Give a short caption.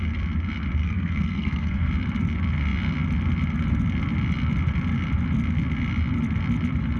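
Steady rush of wind over a fast-moving camera's microphone, with a constant low rumble and a steady higher drone from travelling at sprint speed around a velodrome.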